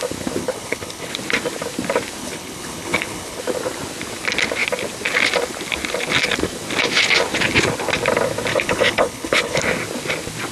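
Footsteps crunching on a gritty stone-and-gravel floor in an irregular pattern, with a few sharper clicks, in an enclosed tunnel.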